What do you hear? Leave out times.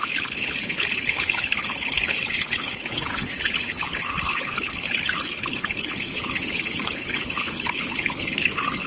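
Water trickling steadily over the stones into a shallow pebble-bottomed bird pond.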